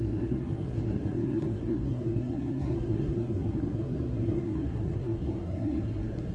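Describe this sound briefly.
Regional express train running, heard from inside the coach: a steady whine over the low rumble of the running gear.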